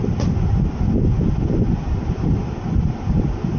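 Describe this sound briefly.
Low, unsteady rumble of moving air buffeting the microphone, as from a room fan, with a few faint ticks.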